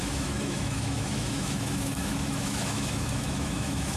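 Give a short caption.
Large iron tawa with a giant paratha cooking, under a steady low mechanical hum.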